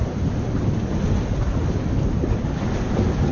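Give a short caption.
Wind buffeting the microphone over the steady wash of surf against jetty rocks.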